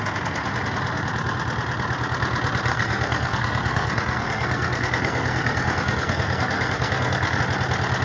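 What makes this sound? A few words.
boat engine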